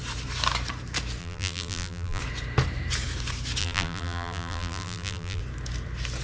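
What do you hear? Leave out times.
Paper banknotes rustling as hands sort, thumb through and lay down bills, with scattered short snaps of paper, over a steady low hum.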